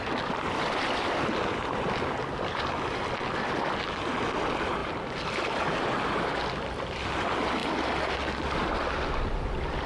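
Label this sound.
wind and surf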